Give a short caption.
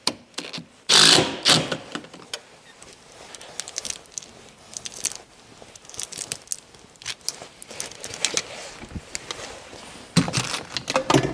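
MC armored electrical cable and hand tools being worked at a metal electrical box: scattered light metallic rattles and scrapes.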